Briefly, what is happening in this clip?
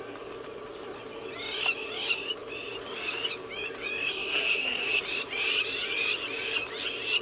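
Crowned lapwings giving rapid, repeated alarm calls as they mob a perched tawny eagle, in two long runs with a lull between.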